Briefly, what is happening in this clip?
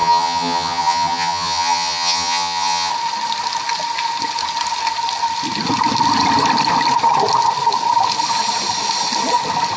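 Heard underwater.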